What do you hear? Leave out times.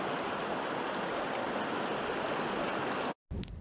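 Shallow stony river rushing over a small rapid, a steady wash of water.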